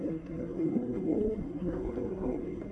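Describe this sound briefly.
Racing pigeons cooing inside the loft: overlapping, continuous low warbling calls that rise and fall in pitch.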